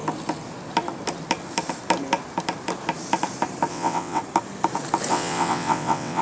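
Quick, uneven tapping with a short ring to each stroke, several taps a second, from a street performer beating out a rhythm for his string-worked dancing dolls, over steady traffic noise.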